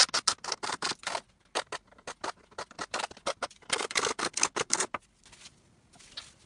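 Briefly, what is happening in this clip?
Hand-working a wooden knife handle.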